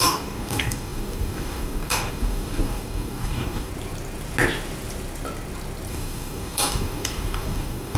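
Metal spoon stirring lablabi, a wet mix of chickpeas, soaked bread and harissa, in a ceramic bowl. Sharp clinks of the spoon against the bowl come every second or two.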